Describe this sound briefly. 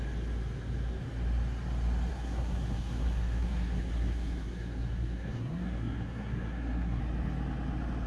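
CrossCountry Class 221 Super Voyager diesel-electric multiple unit running along the platform, its underfloor diesel engines giving a loud, steady rumble.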